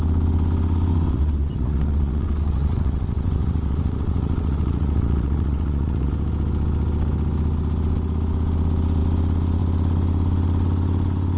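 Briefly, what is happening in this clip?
Car engine and road noise heard inside the cabin while driving at highway speed.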